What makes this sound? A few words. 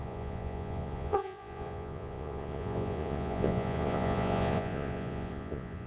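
freight train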